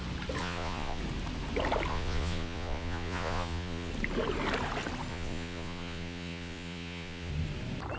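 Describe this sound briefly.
Kayak paddle strokes.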